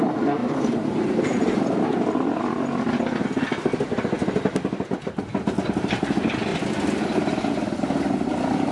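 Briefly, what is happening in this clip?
A 1936 Düwag tramcar running on its track.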